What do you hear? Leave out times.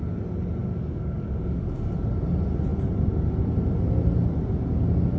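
City street ambience: a steady hum of traffic with an engine-like drone underneath.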